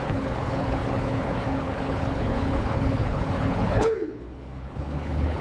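Steady rushing noise with a low hum, typical of large electric wall fans in an open gym. About four seconds in, a sharp smack, followed by a short vocal call that falls in pitch.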